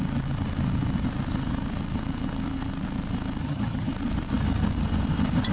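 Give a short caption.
4x4's engine running, heard from inside the cab as the vehicle drives down a muddy drop-off.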